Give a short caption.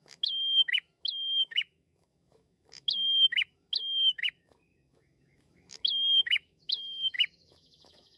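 Caged prenjak calling.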